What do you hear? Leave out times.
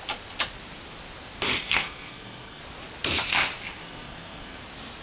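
Target rifles on a covered firing line.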